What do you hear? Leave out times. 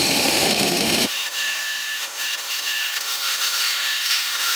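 A gouge cutting a spinning Red Mallee burl on a wood lathe, a loud rough scraping.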